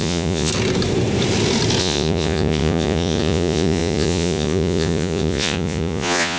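Car engine and road noise heard from inside the cabin while driving, a steady low rumble with a faint hum; two sharp clicks near the end.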